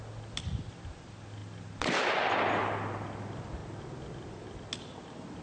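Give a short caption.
Grand Power Stribog SP10A3 10mm pistol firing Fiocchi 180-grain FMJ rounds in slow aimed fire.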